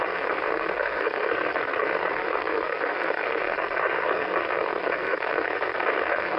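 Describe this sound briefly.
Radio signal of the pulsar PSR B0950+08 turned into sound and played over a video call: a steady hiss of static with faint repeated ticks and a thin hum underneath.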